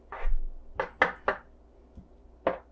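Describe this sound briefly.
A spoon stirring and scraping in a frying pan of meat sauce: a run of irregular scrapes and taps.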